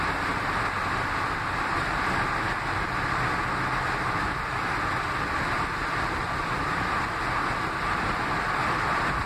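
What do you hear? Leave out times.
Steady road noise inside a car cabin at highway speed: tyre rumble and wind, with no change throughout.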